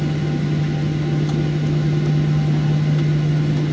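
Steady cabin noise of a jet airliner taxiing, its engines at idle, a constant low hum over an even rumble.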